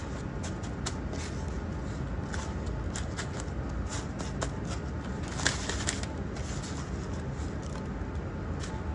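Panko breadcrumbs being pressed by a gloved hand onto battered chicken in a plastic tub: dry crumbs crunching and rustling in scattered small crackles over a low steady hum, with a louder cluster about five and a half seconds in.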